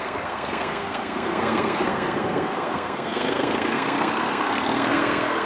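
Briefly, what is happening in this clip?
Busy street-stall ambience.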